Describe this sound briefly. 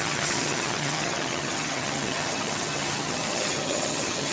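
Toilet paper production machinery running with a steady, even factory noise.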